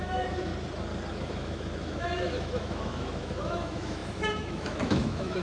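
An ambulance van's engine idles close by with a steady low hum, with people's voices around it.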